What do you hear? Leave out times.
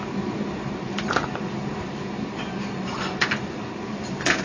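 A steel spoon lightly clinking and tapping against a glass bowl and a small serving bowl as candied tutti-frutti pieces are spooned into whipped mango ice cream mix, a handful of short ticks spread out over a steady low hum.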